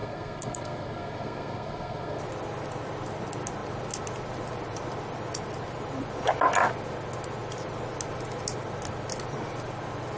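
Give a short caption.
Small plastic figure parts being handled and pressed together: scattered light clicks and ticks.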